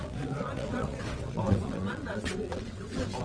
Soundscapes > Urban
Budapest metro M1 historic 1 interier
Historical subway train in Budapest